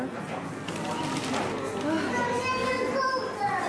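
Indistinct voices of people talking in a shop, among them a high-pitched voice.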